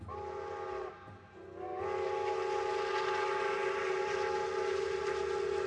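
Steam locomotive whistle blown twice: a short blast of under a second, then a longer, louder blast of about four seconds that slides up in pitch as it opens, sounding several tones at once, and cuts off near the end.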